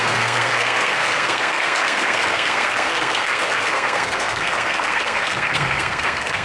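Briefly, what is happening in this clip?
A concert audience applauding, many people clapping at once. The clapping holds steady.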